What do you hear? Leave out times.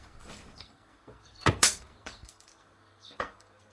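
Soft handling sounds and a sharp click.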